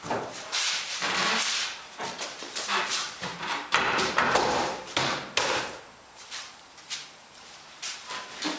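Wooden fold-down workbench being lowered from the wall: a run of wooden knocks and scraping, with a few lighter clicks and knocks near the end as it settles open.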